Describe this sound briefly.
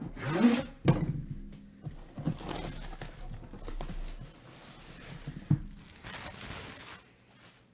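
Cardboard box being handled and opened: rustling and scraping of cardboard with a few knocks.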